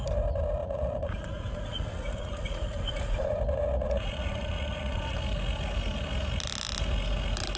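Huina RC excavator's small electric motors whirring in two short spells as the boom and bucket move, over a steady low rumble. Two brief noisy bursts come near the end.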